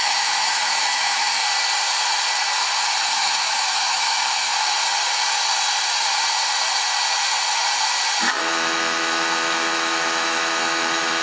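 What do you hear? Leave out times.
Small handheld rotary tool running a pink abrasive stone against the steel of a Beretta M1934 pistol's frame and slide during rust removal: a steady whine over a constant hiss.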